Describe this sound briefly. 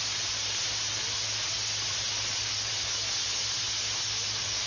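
Tesla coils discharging, their electric arcs striking the performers' handheld rods: a loud, steady crackling buzz with a constant low hum under it.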